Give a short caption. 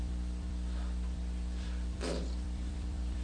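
Steady low electrical hum, with a few short bursts of noise over it.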